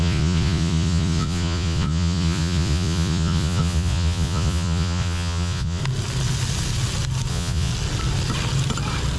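Bột chiên (rice-flour cake with eggs) sizzling and frying in fat on a wide flat iron pan. A metal spatula scrapes and taps against the pan a few times. A steady low rumble runs underneath.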